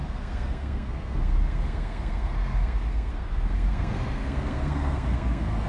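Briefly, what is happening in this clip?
Street noise of road traffic.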